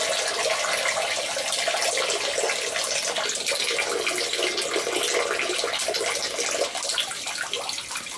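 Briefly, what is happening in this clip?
Water running and splashing as stinging nettle leaves are rinsed in a steel pot under a drum's tap and the water is poured off into a basin.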